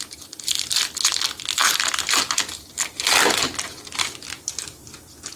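Foil booster-pack wrapper crinkling and tearing as it is ripped open and the cards are pulled out: irregular crackles, loudest about one and a half seconds in and again a second and a half later, dying away just before the end.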